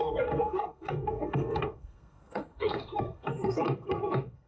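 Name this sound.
stirring rod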